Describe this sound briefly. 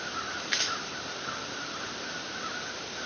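Woodland ambience: a steady hiss with faint, repeated chirping at one pitch, broken by a few sharp clicks or snaps.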